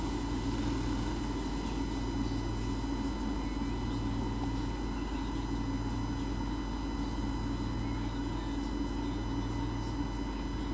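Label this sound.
electrical hum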